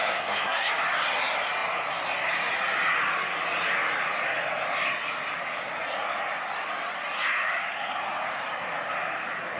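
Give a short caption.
Small turbojet engines of a SubSonex JSX-1 and a BD-5J microjet running at takeoff power during a formation takeoff roll: a loud, steady jet hiss that swells slightly a few times as they pass.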